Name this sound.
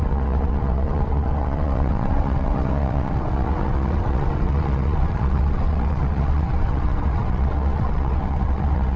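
car engine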